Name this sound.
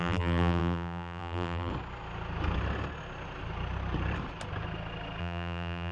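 car engine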